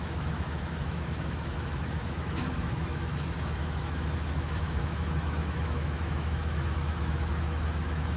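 Steady low hum of a room air conditioner running, with a couple of faint light clicks.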